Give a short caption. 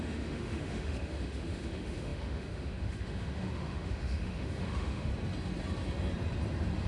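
A mixed freight train's cars rolling past close by: a steady rumble of steel wheels on the rails.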